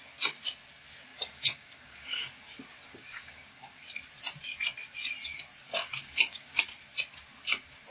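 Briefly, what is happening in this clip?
Trading cards being handled and set down on the table.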